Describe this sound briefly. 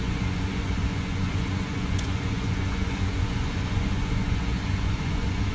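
Steady low machine hum that stays even throughout.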